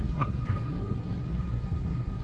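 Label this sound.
ambience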